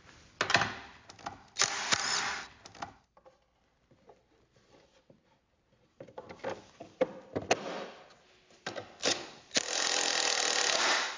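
Cordless drill/driver running in short bursts on the nuts of a snowmobile ski's carbide wear bar, with clunks and rattles of the tool and parts handled between the runs.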